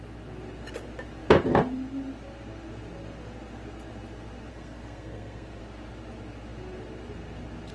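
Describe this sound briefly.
Steady background hum while gathered fabric is worked by hand at a home sewing machine.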